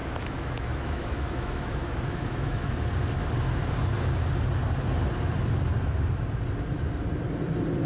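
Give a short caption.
Automatic tunnel car wash heard from inside the car: water jets and spray beating steadily on the body and windshield.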